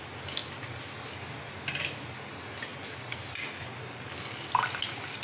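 Metal hand-press lemon squeezer being worked over a jar of juice: a few light clicks, with one sharp metallic click about three and a half seconds in and a smaller one near five seconds, over a low steady hum.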